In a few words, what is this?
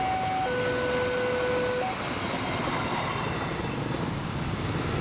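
level crossing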